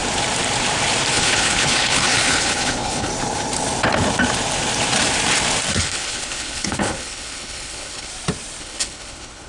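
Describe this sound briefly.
Kimchi pasta sizzling in a frying pan as its sauce cooks down and browns on the bottom, stirred with chopsticks that knock against the pan a few times.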